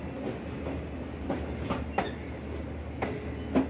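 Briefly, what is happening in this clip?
Passenger train rolling slowly out of a station, heard from an open coach door: a steady low rumble with the wheels knocking at irregular intervals over the rail joints.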